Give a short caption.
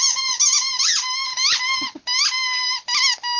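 Plush squeaky toy being chewed by a puppy: rapid runs of high-pitched squeaks, one with each bite, broken by short pauses.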